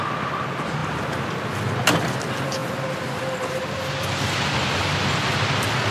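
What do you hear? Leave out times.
Car door handling.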